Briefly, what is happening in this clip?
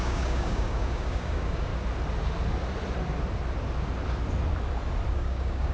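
A car driving: a steady low rumble of road and engine noise with no pauses.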